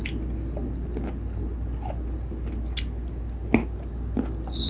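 A person chewing and biting juicy fresh fruit: soft wet mouth clicks and squishes, with one sharper click about three and a half seconds in.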